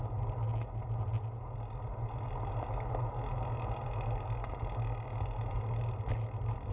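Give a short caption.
Steady low rumble of wind and road vibration picked up by a handlebar-mounted GoPro Hero 4 on a bicycle riding a paved trail, with a few faint clicks and rattles.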